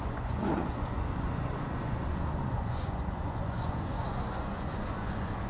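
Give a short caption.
Steady outdoor street noise: a continuous low rumble of passing traffic with wind buffeting the microphone.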